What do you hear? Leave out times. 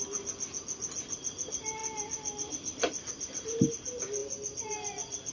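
Insects chirping in a steady, fast-pulsing high trill, with a few sharp clicks.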